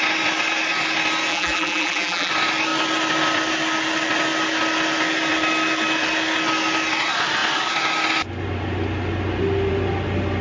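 Handheld hair dryer running steadily, a rush of air with a steady whine in it, drying a layer of wig glue on a wig cap. It cuts off suddenly about three-quarters of the way through, leaving a lower steady hum.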